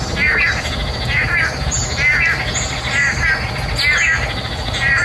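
Long-tailed manakin calling: a short wavering 'munya-munya' call repeated about once a second, six times.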